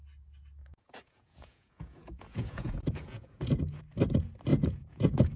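A faint low hum, then after a brief gap a car's brake pedal pumped repeatedly by foot: a quick series of knocks and clunks, about two a second, with some hiss.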